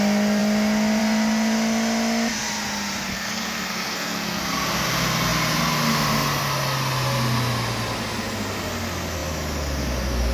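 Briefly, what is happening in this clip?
Turbocharged 2.0-litre four-cylinder 3S-GTE of a 1991 Toyota Celica GT-Four on a chassis dyno: idling.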